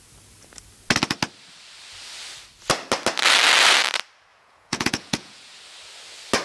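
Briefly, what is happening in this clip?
World Class Fireworks 'Fast Food' 500-gram, 25-shot cake firing.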